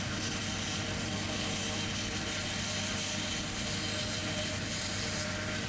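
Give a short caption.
Tractor-drawn New Holland FP230 forage harvester chopping standing corn for silage: a steady, loud drone of engine hum and whirring machinery over a constant rushing noise.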